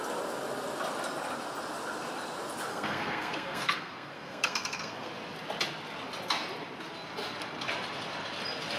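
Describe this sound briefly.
Engine assembly line ambience: a steady machine hiss and hum.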